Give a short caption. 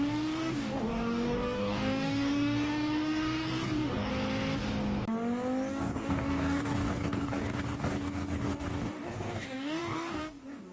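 Audi coupé drag car's engine.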